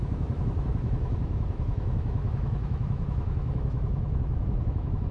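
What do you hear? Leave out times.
Steady low rumble and road noise of a vehicle driving along a road, with no change in pace.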